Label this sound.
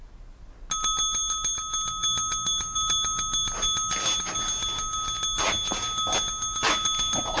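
bell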